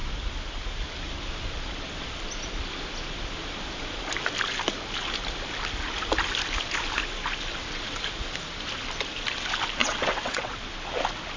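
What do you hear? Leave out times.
A shallow stream running over stones, with a dog splashing through the water several times.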